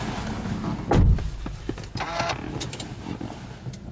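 A single heavy thump about a second in, then a brief whirr and a few sharp clicks from a Subaru Impreza's cabin as the ignition is switched on, before the engine is started.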